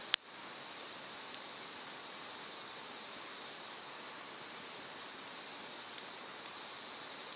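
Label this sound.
campfire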